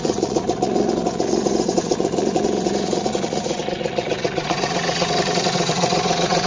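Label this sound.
motorcycle engine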